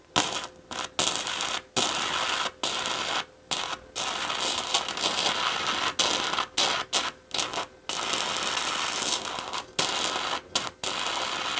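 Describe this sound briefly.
Wire-feed welder arc crackling and hissing while welding hex bolt heads to a steel plate.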